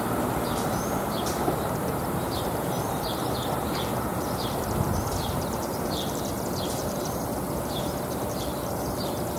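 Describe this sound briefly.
Small birds chirping repeatedly over a steady low outdoor rumble.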